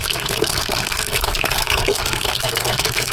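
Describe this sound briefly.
Small tabletop water fountain running: a thin stream of water pouring from a spout onto pebbles in a basin, a steady trickle dotted with many small splashes.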